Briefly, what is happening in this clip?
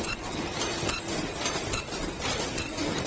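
Automatic three-layer disposable face mask production machine running: rapid, irregular mechanical clicking and clattering of its moving parts over a steady hum.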